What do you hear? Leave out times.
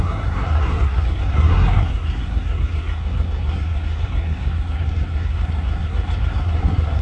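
Diesel engine of heavy earthmoving machinery running.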